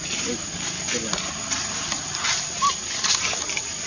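Macaque vocalising in short calls: a few low gliding calls in the first second and a half, then a brief high squeak about three seconds in, the loudest sound, with a few faint clicks.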